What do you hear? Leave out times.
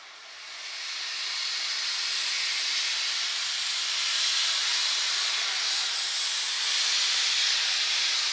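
Steam locomotive LNER K4 three-cylinder 2-6-0 starting away.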